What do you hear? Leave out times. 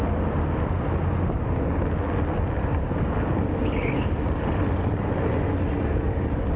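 Steady road noise: a BMX bike rolling along a city street among car traffic.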